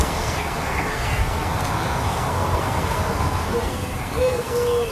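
Outdoor garden ambience: small birds chirping, and in the second half a few short, low hoot-like bird calls, over a steady low rumble.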